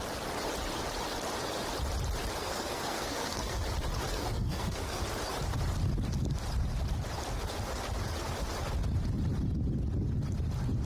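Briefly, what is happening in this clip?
Wind buffeting the microphone with a low, gusty rumble.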